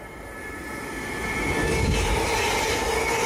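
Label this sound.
electric train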